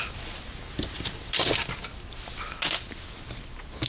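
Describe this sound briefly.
A handful of separate clicks and clinks of hand tools and small metal parts being picked up and handled on a workbench.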